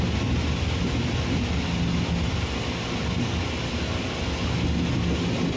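Low, steady rumble of a twin-engine jet airliner's engines on the runway, heard from a distance.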